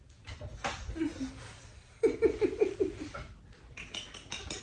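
A toddler laughing: a short call about a second in, then a quick run of laughs a little past two seconds, and more giggling near the end.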